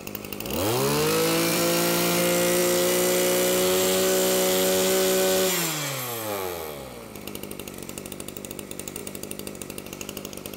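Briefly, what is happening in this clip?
Two-stroke engine of a Kioritz (Echo) 26 brush cutter, 34 mm bore, revved hard and let back to idle.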